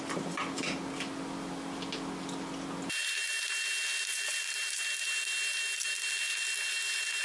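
Light clicks and small knocks of hands handling a plastic camera housing, its wires and plug connectors, over a steady background hum. About two and a half seconds in, the low hum cuts out abruptly and a thin, steady high whine remains behind the clicks.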